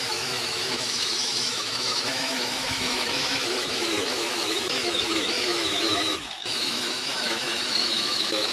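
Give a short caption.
Angle grinder with a wire cup brush running and scrubbing a lawn mower deck, stripping off old grime and coating.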